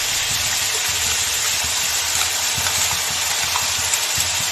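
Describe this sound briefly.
Ground masala paste frying in hot oil in an aluminium kadai: a steady sizzling hiss with a few sharp knocks of a metal spatula against the pan.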